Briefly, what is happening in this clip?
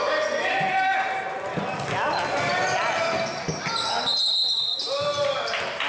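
A basketball bouncing on a hardwood gym floor during play, with many voices of players and spectators calling out in the echoing hall.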